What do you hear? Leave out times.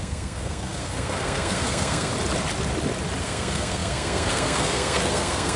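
Sea water washing against shoreline rocks in slow swells, with steady low wind noise on the microphone.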